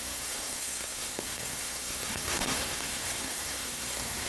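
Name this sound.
static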